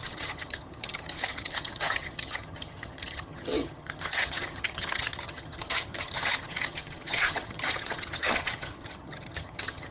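Foil wrapper of a trading-card pack being torn open and pulled apart by hand: faint, scattered crinkles and crackles.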